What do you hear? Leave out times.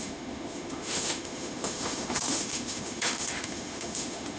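Plastic packing straps being pulled off a cardboard carton.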